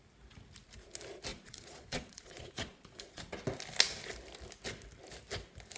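Hands kneading and squeezing foam-bead slime made with soft clay: a run of irregular sharp crackles and pops, the loudest about four seconds in.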